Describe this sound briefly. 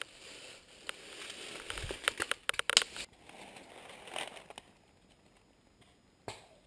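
Rustling and crackling of dry leaves and gear as a paintball player shifts behind a rock wall.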